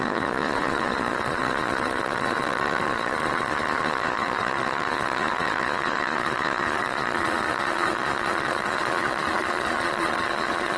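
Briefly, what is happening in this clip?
Scania R560's V8 diesel idling steadily, heard close up.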